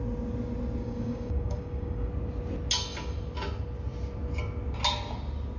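Steel strap clamps and a spanner clinking against the steel T-slot table of a jig borer as the clamps are set and their nuts tightened: two sharp metal clanks, about two and a half seconds in and again about four and a half seconds in, with lighter taps between, over a steady low hum.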